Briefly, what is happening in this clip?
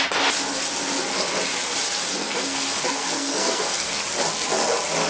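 A stiff-bristled floor brush scrubbing soapy, wet tiles.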